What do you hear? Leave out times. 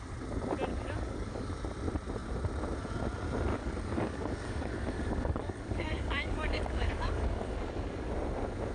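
Steady rumble of motorcycle traffic with wind buffeting the microphone, and voices in the background.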